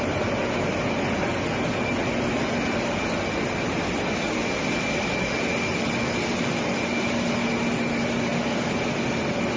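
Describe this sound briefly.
Waldrich Siegen heavy-duty lathe running: a steady mechanical hum with a steady high whine.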